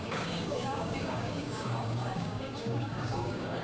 Charles-Eames-Straße, Weil am Rhein, Deutschland - Im Café des Depot
Innenaufnahme Café am Feuerwehhaus / Vitra / Weil am Rhein
Weil am Rhein, Germany, 5 May, 13:13